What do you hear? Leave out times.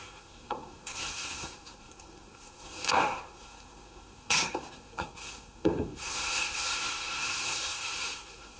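A sharp cook's knife chopping and slicing through a carrot and a sausage on a wooden butcher-block board. The blade strikes the board in a few sharp knocks.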